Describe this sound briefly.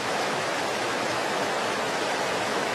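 Steady rushing of a small mountain creek flowing over rocks.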